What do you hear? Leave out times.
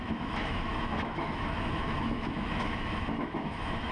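Chu-kuang Express passenger train running at speed, heard from on board: steady wheel-and-rail rolling noise with faint clicks.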